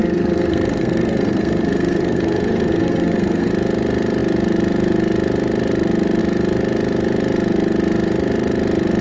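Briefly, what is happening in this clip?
16mm film projector running, a steady machine hum with a fast, even clatter underneath that never changes.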